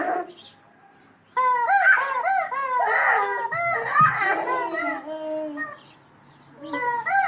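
Rubber chicken squeeze toy squawking in runs of short rising-and-falling honks as it is squeezed over and over, with a pause of about a second before a final run near the end.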